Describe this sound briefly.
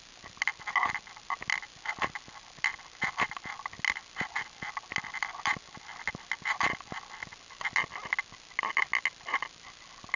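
Footsteps crunching on a stony dirt trail: an uneven run of short scuffs and clicks of boots on gravel and loose stones.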